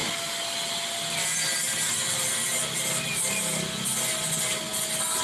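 Metalworking tool noise from fabricating a steel spiral staircase: steady scraping and grinding, a little louder from about a second in.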